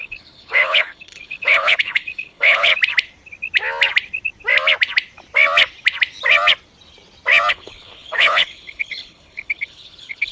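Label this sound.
quail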